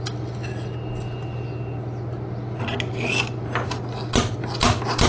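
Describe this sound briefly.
Metalwork on a brass knife guard at an anvil.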